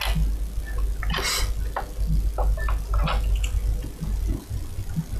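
Scattered light clicks and taps of multimeter test-lead banana plugs being pulled from one pair of binding posts on a bench power supply and plugged into another, over a steady low hum.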